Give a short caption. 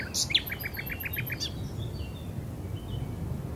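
Songbirds singing in two phrases of short chirps and quick trills.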